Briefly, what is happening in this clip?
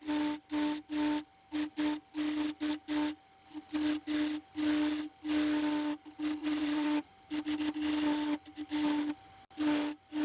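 Wood lathe running with a steady hum while a turning tool cuts the spinning walnut in many short passes. Each cut is a burst of hissing and scraping.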